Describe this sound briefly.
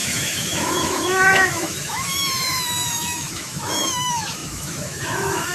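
Month-old kittens mewing.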